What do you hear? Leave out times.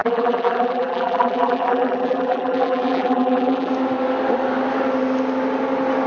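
An engine drone holding a steady, fairly high note.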